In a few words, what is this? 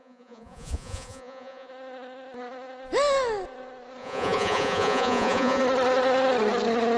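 buzzing drone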